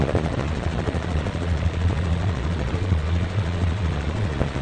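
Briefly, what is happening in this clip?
Tour helicopter in flight heard from aboard.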